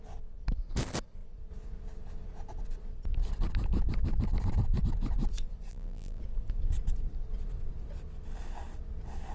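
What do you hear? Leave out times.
Graphite pencil scratching across sketch paper in rapid back-and-forth shading strokes.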